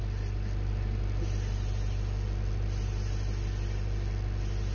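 Engine running steadily at idle with a constant low hum, with no change in speed.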